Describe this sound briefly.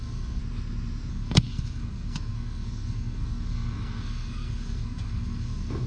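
Ford 8N tractor's four-cylinder flathead engine running steadily on a newly fitted replacement carburetor. A few sharp clicks and knocks sound over it.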